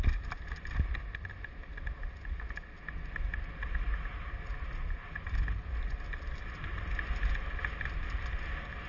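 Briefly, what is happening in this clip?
Wind buffeting a helmet camera's microphone while a mountain bike rides fast over a dirt trail, with steady tyre rumble and rattling over bumps.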